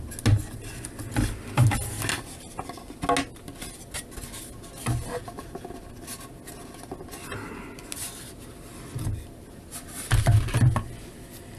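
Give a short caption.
Hard plastic pieces of a modular diorama kit being handled and fitted together: scattered clicks, taps and scrapes of plastic on plastic and on the tabletop at irregular moments.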